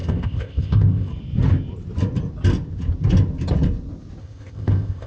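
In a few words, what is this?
fuel tank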